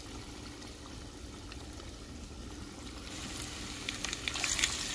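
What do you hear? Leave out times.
Plantain mosa fritters deep-frying in hot oil in a stainless steel pot.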